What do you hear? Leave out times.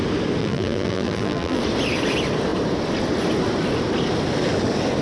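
Ocean surf washing against shoreline rocks, a steady loud rush, with wind buffeting the microphone.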